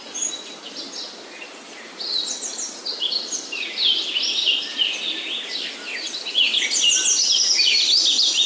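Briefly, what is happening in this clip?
Birds chirping and singing in quick, high, trilling phrases, with short lulls between the phrases.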